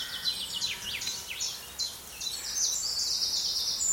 Angry cows in a pasture. Cows are disgruntled because there's a lot of veals and we are very near.
23 July, 08:10